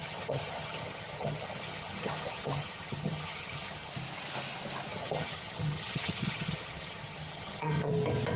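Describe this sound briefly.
Chopped onions sizzling steadily in hot oil in a kadai as they fry toward brown, with scattered light knocks of a wooden spatula against the pan.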